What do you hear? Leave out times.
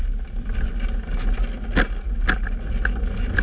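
Wind buffeting the microphone of a camera on a fixed-gear bicycle riding in city traffic, with a low rumble of traffic and road.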